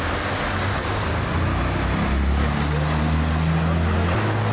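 Loud, steady rushing noise from street traffic, with the low hum of idling car engines underneath that shifts pitch near the end.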